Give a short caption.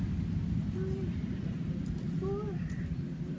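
Metal swing chains clinking and jangling in scattered sharp clicks as a child climbs onto and hangs from a chain-hung swing seat.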